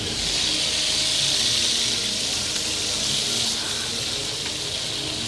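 Crab claws sizzling steadily in hot oil in a pot, infusing the oil with crab flavour as the base of a crab ragu.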